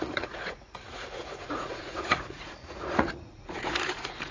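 Handling noise from a small cardboard box being opened: flaps rubbing and a plastic bag of parts rustling as it is lifted out, with a few sharp clicks along the way.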